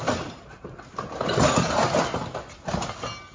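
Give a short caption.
Hand tools and packaging rustling, scraping and knocking together as someone rummages through a box of loose tools.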